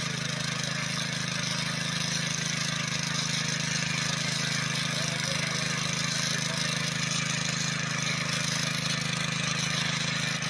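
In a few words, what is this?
power weeder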